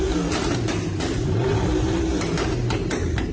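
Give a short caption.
Audi R8 engine with a decat exhaust, revved repeatedly while stationary. Each blip rises and falls in pitch, and the exhaust pops and crackles as the revs drop, from the removed catalytic converters and the Stage 1 tune.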